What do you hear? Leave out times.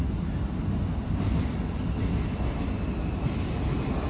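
Steady low mechanical rumble.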